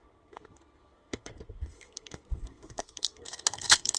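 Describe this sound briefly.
Foil wrapper of a 2015 Topps Finest football card pack being torn open and crinkled by hand. A few light handling clicks come first.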